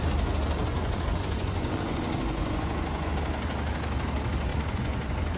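Red double-decker bus's engine running close by: a steady low drone.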